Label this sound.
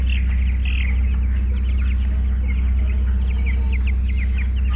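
chicken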